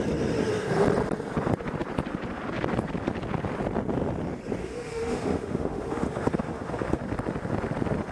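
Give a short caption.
Onboard audio of an electric go-kart lapping an indoor track: wind buffeting the microphone over the kart's running noise, with a faint motor whine that dips and comes back up as the kart slows and speeds up through the corners.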